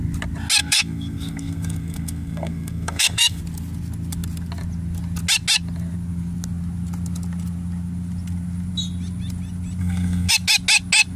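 Parakeet giving short, sharp double chirps while being hand-fed: pairs about every two or three seconds, then a quick run of four near the end, over a steady low hum.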